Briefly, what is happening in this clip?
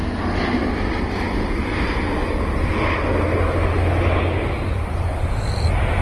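Jet airliner's engines heard as it climbs away after takeoff: a steady, fairly loud rumble with a hiss that slowly sweeps up and down in pitch.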